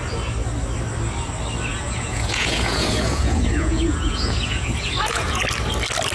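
A steady high insect drone in the background, with a brief rustle about two and a half seconds in. Near the end comes a quick cluster of sharp splashes and slaps as live fish thrash in a plastic basin of water.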